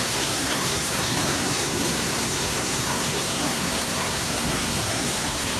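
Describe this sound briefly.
Steady rain falling: an even hiss.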